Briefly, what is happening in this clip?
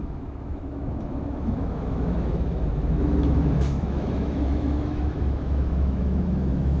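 Bus driving past on the road.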